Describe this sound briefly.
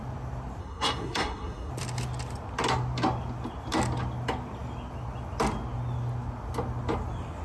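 Hand tools clicking and knocking against the flare nut of a mini-split air conditioner's copper refrigerant line as it is held with one tool and tightened with the other: scattered sharp metallic clicks at irregular intervals, under a low pulsing hum.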